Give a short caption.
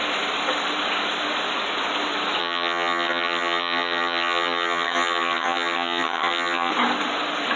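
Yellow snapper pieces frying in coconut oil, a steady sizzle.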